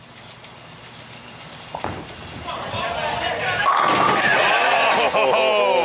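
Bowling ball rolling toward the pins, a sharp crash of pins about three and a half seconds in, and the crowd's shouting and cheering swelling into loud cheers as the ball strikes.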